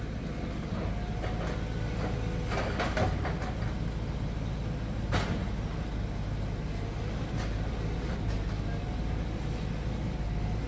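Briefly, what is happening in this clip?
Compact tracked excavator's diesel engine running steadily under load during a house demolition.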